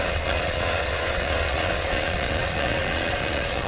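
Small two-stroke motorized bicycle engine running at a steady cruising speed, its pitch holding level.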